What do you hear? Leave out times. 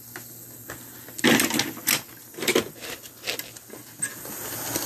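Model trains running on sectional track: a steady low motor hum with scattered clicks of wheels over rail joints and turnouts.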